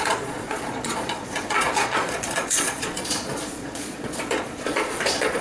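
Irregular small metallic clicks and taps as a hand screwdriver turns a screw into a motorcycle fairing panel.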